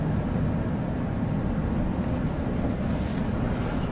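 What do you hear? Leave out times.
Steady engine and road noise heard inside the cab of an Iveco Eurocargo truck driving on a snow-covered road.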